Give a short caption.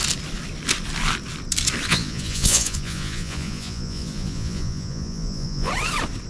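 Tent bag and stuff sacks rustling as a tent is unpacked by hand.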